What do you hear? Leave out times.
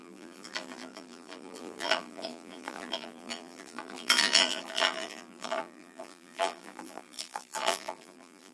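Light metal clinks, knocks and scrapes of a painted steel bellhousing shield being handled and fitted against a tractor's bellhousing.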